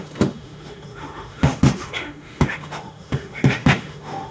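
Fists punching a heavy leather-style Everlast hanging bag: a run of sharp thuds, several landing in quick one-two pairs.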